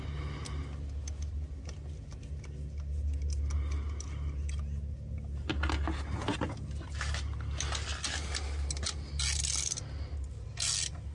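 Small metal clinks, scrapes and rattles of a 12 mm socket on an extension being turned by hand to run the fuel rail bolts down, with a few short louder rattling bursts in the second half. A steady low hum runs underneath.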